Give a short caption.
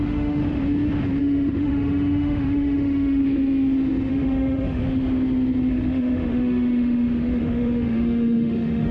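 BMW S1000RR's inline-four engine accelerating hard.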